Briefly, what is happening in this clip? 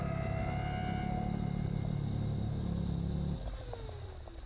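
Motorcycle engine running as the bike rolls in.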